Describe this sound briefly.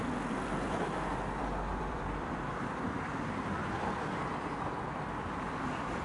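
Steady road traffic noise from passing cars.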